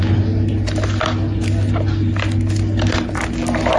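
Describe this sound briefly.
Plastic shrink wrap on a cardboard smartwatch box crinkling as the box is handled and turned over in the hands, with a few short sharp crackles and clicks, over a steady low hum.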